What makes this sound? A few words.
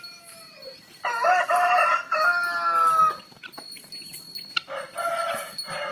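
rooster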